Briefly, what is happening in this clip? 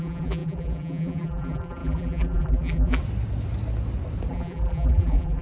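Steady low rumble of city street traffic, with a few faint clicks scattered through it.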